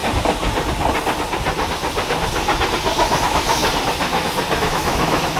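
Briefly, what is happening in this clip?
Narrow-gauge train running at speed behind a Baldwin-built steam locomotive: carriage wheels clattering over the rails, with steam hiss, loud and steady throughout.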